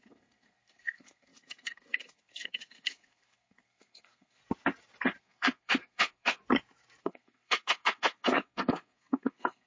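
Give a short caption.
Rusty iron fittings, a washer and old wooden parts of an antique beam drill being handled and taken apart by hand on a wooden workbench: a string of small metal clinks, taps and wooden knocks, in clusters.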